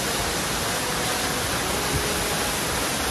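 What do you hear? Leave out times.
Steady rushing of white water from a mountain waterfall and fast creek, an even hiss with no break.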